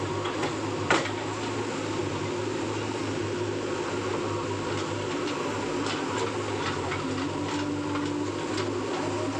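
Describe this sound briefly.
JCB backhoe loader's diesel engine running steadily as its hydraulic arm and bucket dig out soil.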